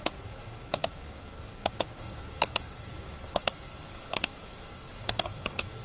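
Computer mouse buttons clicking, each click a quick double tick of press and release, about once a second. A faint steady high whine runs underneath.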